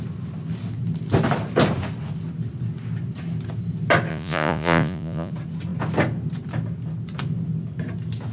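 A trading-card box being handled and opened on a table: a few sharp knocks and thuds, the loudest three close together about three and a half to four and a half seconds in, over a steady low hum.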